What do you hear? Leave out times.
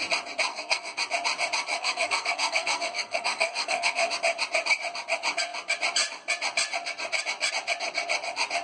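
Hand file rasping back and forth on steel in quick, even strokes, squaring out drilled holes in a steel panel.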